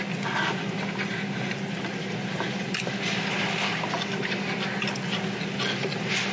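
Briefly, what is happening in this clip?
Close-up eating sounds: chewing and mouth noises from people eating poke bowls, with scattered small clicks of chopsticks against plates. A steady low hum runs underneath.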